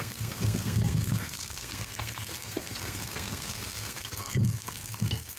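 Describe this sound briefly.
Food sizzling on a hot tabletop stone grill, a steady crackle throughout, with scattered soft knocks and clicks from cutlery and handling of the food.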